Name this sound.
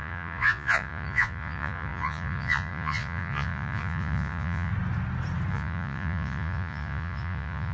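dog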